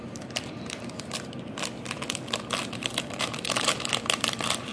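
A Lego minifigure blind bag, a thin silvery foil packet, crinkling and tearing as it is pulled open by hand; the crackles grow denser and louder from about two seconds in.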